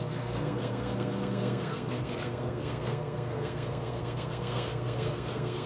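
Colour pencil scratching on newsprint in quick, repeated shading strokes, over a steady low hum.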